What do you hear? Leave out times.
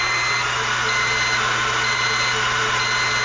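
The Honda Civic's starter motor cranks the remanufactured engine with the spark plugs out, turning it over with an even whir and no compression pulses to pump oil through the engine before its first start.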